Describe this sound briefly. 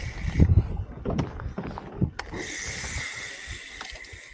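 Knocks, thumps and handling noises on a fishing kayak as a hooked perch is brought in, with two stretches of steady hiss.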